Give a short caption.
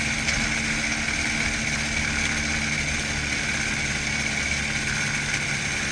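Rans S12 ultralight's engine and propeller running at reduced power, heard inside the open cockpit with steady wind noise, during the landing approach, touchdown and rollout.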